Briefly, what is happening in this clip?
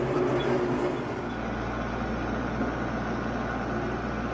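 Kubota MX5400 utility tractor's four-cylinder diesel engine running steadily while it works gravel.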